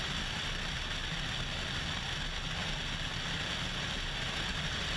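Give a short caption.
Cessna 172SP's four-cylinder Lycoming engine and propeller running steadily in cruise, heard from a camera mounted outside on the tail, under a steady rush of wind.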